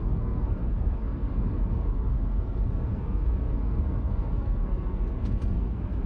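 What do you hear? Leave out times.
Steady engine and tyre noise heard inside a car driving along a road, heaviest in the low end, with a few faint clicks.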